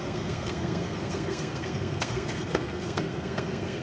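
Steady hum of street traffic with a handful of sharp metallic clinks as a steel ladle knocks against the pot and steel serving bowls.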